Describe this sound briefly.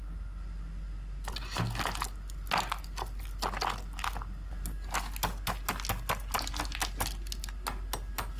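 Crisp crunching of deep-fried breaded food being eaten close to the microphone.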